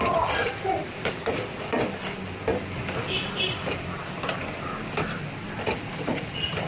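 Boondi (gram-flour batter drops) sizzling as it fries in hot oil, with scattered sharp clicks and scrapes of a wire mesh skimmer against the metal kadai as the fried boondi is scooped out.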